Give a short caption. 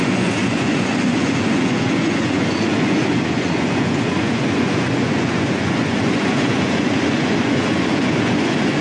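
Freight train of tank wagons rolling past at steady speed: a continuous, even noise of wagon wheels on the rails.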